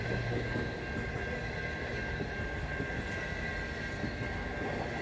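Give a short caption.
Indian Pacific passenger train's stainless steel carriages rolling past close by.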